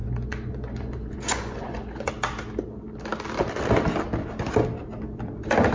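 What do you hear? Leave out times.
Clear plastic blister packaging of a trading-card box being flexed and pried apart by hand, giving irregular crinkles and sharp clicks.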